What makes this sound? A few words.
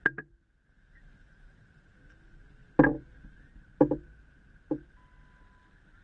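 water splashing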